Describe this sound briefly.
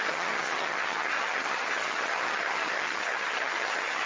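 Theatre audience applauding steadily, many hands clapping in a dense, even patter that holds at the same level throughout.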